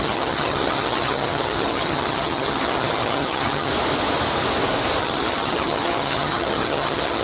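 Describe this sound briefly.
Steady, even rushing noise, unbroken and unchanging, with no distinct knocks, calls or other events standing out.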